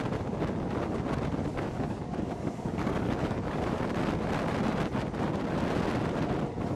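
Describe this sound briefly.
High Speed Train (class 43 HST set) running at speed, heard from outside a passenger coach window: steady rumble of the wheels on the rails with wind rushing over the microphone.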